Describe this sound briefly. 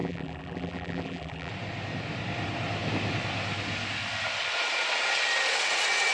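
Amtrak Sunset Limited passenger train approaching and running past over the railroad bridge.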